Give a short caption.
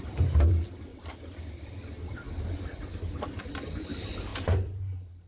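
Work boots stepping on and around a steel checker-plate manhole cover: a few heavy thuds and clanks.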